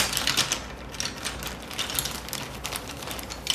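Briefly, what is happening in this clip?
Colored pencil scribbled back and forth on paper to shade in a drawing.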